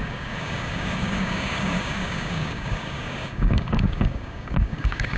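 Motorcycle riding with steady wind noise on the mounted camera's microphone. From about three and a half seconds in there is a string of loud knocks as the bike jolts over a rutted dirt track.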